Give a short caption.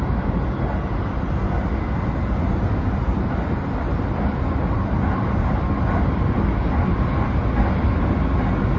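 Tsukuba Express electric commuter train running, heard from just behind the driver's cab.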